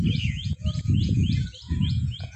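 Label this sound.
bird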